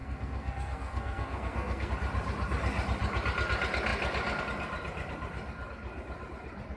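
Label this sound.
vehicle engine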